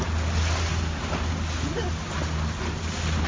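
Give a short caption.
Boat at sea: a steady low engine hum under wind buffeting the microphone and waves washing, with a few louder surges of wind and water.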